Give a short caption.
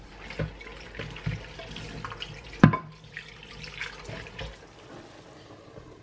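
Washing a pot and its glass lid at a stainless kitchen sink: tap water running in short spells, a sponge scrubbing, and the lid and pot knocking against the sink, with several sharp knocks.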